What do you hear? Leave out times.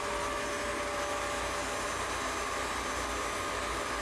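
Electric tram running at a steady speed: a steady whine from its drive over a low rumble.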